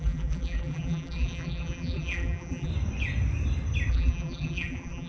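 Repeated short animal chirps, each falling in pitch, about two a second, over a steady low rumble of background noise.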